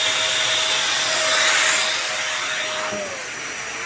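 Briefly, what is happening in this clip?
Stick vacuum cleaner running with a steady motor whine.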